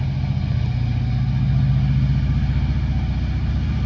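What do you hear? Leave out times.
Three Union Pacific EMD SD70M diesel-electric locomotives hauling a freight train, their engines running with a low rumble that grows steadily louder as the train approaches.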